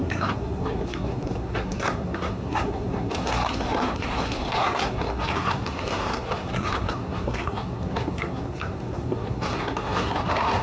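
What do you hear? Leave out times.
A person chewing mouthfuls of Lucky Charms cereal, crunching.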